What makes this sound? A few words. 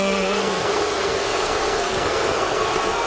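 singing man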